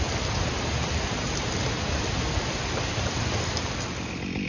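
Torrential downpour: heavy rain falling, a steady hiss with scattered faint drop ticks. The rain sound cuts away abruptly shortly before the end.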